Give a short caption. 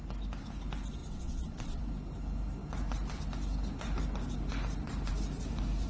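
Chalk writing on a blackboard: a run of short taps and scratches as characters are written, over a low steady hum.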